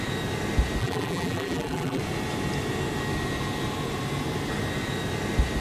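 Steady low hum and hiss of the International Space Station's cabin ventilation fans and equipment, with faint steady high tones. Two soft low bumps, about half a second in and near the end.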